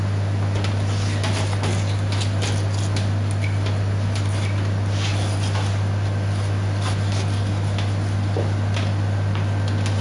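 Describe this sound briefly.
A steady low hum throughout, over faint scrapes and ticks of a boning knife cutting out intercostal meat between beef rib bones.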